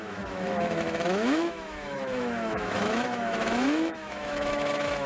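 Motorcycle engine revving hard and easing off about four times, its pitch climbing and dropping back, as the rider pulls the bike into a wheelie.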